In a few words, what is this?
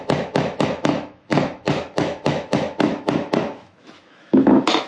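hammer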